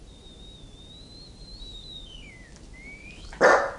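Small terrier-type dog whining in a thin, high, wavering tone that slides down and then back up. Near the end it gives one loud, sharp bark.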